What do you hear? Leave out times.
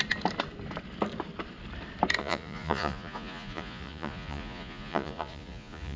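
Mountain bike riding fast down a dirt forest trail.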